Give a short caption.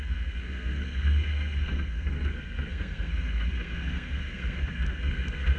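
Steady low rumble of a moving car heard by a camera on its hood: wind and road noise through the camera housing.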